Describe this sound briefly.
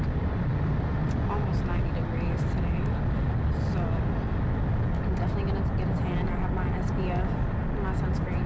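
Loud, steady low rumble of road and wind noise in a moving car, with a woman's voice talking over it, partly buried under the noise.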